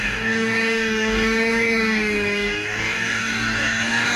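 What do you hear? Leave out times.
Ski-Doo Rev XP 800R snowmobile's 800 cc two-stroke twin engine running under throttle.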